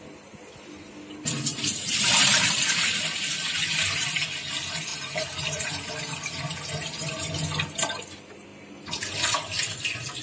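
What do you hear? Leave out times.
Kitchen tap running into a stainless steel bowl while rice is washed, the rinse water swished and poured off into the sink. The flow breaks off briefly a few times, and there are a few short knocks.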